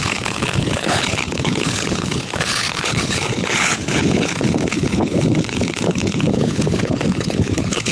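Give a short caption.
Hockey skate blades scraping and carving across hard outdoor ice in a continuous crackly rasp of strokes and glides.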